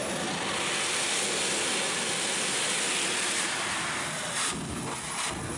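Jet engine of a jet-powered golf cart running loud, a steady roar with a high turbine whine that climbs and then falls away. From about four and a half seconds in, several sharp bangs come over the roar as the exhaust flames.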